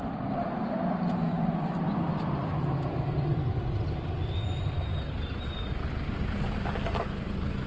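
Car driving along a road: a steady engine hum with tyre and road noise.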